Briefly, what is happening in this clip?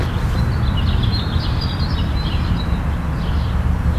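Small birds chirping repeatedly over a steady low outdoor rumble.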